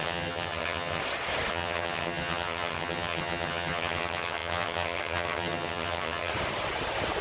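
Wind buffeting the microphone in uneven low gusts over a steady rushing noise.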